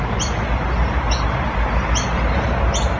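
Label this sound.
bird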